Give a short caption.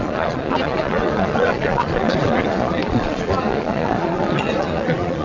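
Steady background chatter of diners' voices in a busy restaurant, with a few short clicks in among it.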